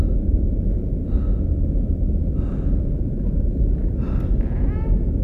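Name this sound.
breathing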